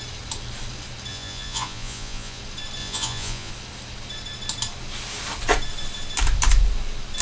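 Scattered computer mouse clicks and keystrokes, roughly eight sharp clicks spread irregularly, with a few low thumps in the last two seconds.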